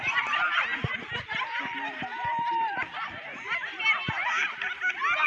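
Spectators chattering and laughing over one another, with a few low thumps.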